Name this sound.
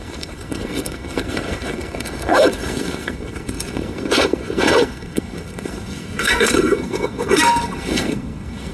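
zipper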